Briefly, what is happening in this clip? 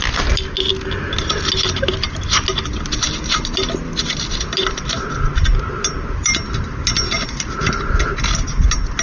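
Ratchet and socket on exhaust-stud nuts, run on only loosely: a string of small, irregular metallic clicks and clinks.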